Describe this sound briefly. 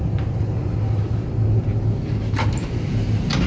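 Louvered bifold closet doors being handled and opened.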